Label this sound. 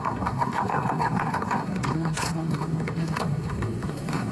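screwdriver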